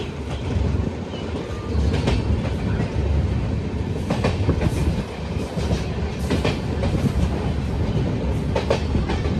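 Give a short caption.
Train running along the track: a steady low rumble with irregular clacks as the wheels cross rail joints.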